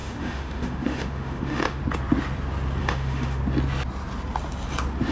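Frost being bitten and chewed: a string of crisp, irregular crunches over a steady low hum.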